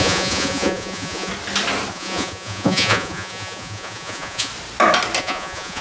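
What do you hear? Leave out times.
Irregular knocks, rubs and rustles close to the microphone.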